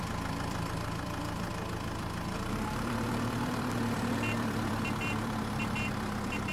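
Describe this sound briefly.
Small motor running steadily as it drives a handmade toy tractor pulling a loaded trolley, with a constant low hum.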